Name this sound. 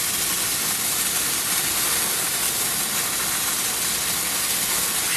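sparkler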